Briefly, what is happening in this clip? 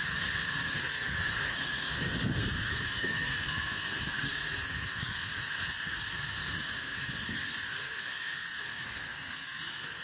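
A mass of glass wind chimes ringing together in the breeze.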